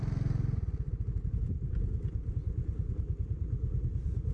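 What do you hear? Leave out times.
Loud, steady low rumble of riding along a dirt road, with wind buffeting the microphone and the running noise of the vehicle.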